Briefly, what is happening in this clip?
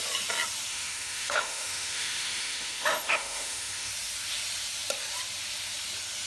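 Pork sizzling as it is stir-fried in a non-stick wok, with a spatula scraping and knocking against the pan now and then. A few of the knocks ring briefly. The sizzle slowly grows quieter over the half-minute.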